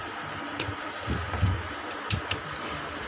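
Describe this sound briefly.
Scattered clicks and light knocks as a laptop motherboard and chassis are handled and set down, over a steady hiss.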